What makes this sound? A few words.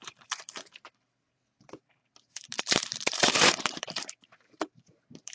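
card pack wrapper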